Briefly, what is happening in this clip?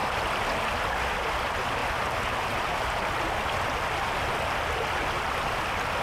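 Shallow, rocky creek running steadily over stones: a continuous, even rush of water.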